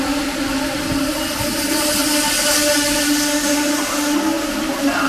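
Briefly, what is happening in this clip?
ICE 1 high-speed train rolling into the platform and braking to a halt.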